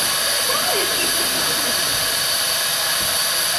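Narrow-gauge saddle tank steam locomotive standing and blowing off steam, a steady hiss.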